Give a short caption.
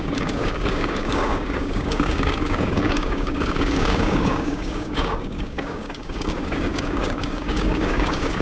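Marin Rift Zone 3 mountain bike descending a dirt forest trail at speed: steady wind buffeting on the action camera's microphone over the rumble of tyres on dirt, with frequent knocks and rattles from the bike as it hits bumps and roots.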